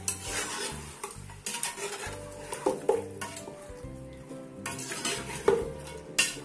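Steel ladle stirring and scraping chunks of beef around an aluminium pressure cooker, knocking against the pot several times, while the meat sizzles in hot oil as it sears over a medium flame.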